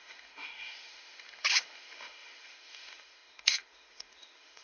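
Handling noise from a camera held against a jacket: fabric rustling, a short scrape about one and a half seconds in, and a sharp click a little past the middle followed by a few lighter ticks.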